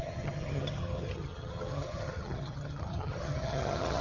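Radio-controlled model airplane's motor and propeller whining as it taxis, the pitch rising and falling with the throttle: it sags about halfway through, then climbs again and drops off near the end.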